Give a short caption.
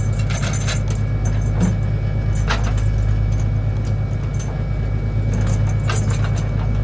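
Trawler's engine drones steadily and low.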